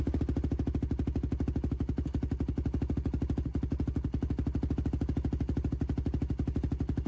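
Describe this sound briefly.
Yamaha YFZ450's single-cylinder four-stroke engine running at a steady idle in gear, with an even rapid beat, driving the chain and the bare rear axle round on a stand.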